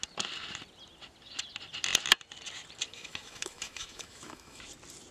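Leafy branches and twigs rustling and crackling as people push through dense undergrowth, with a couple of sharp snaps about two seconds in.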